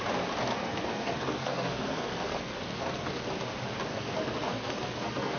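Steady rain falling on the courtyard below, an even hiss with scattered drop ticks.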